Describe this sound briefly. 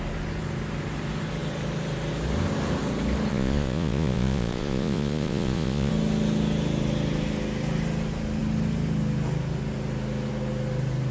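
A Jeep engine idling steadily.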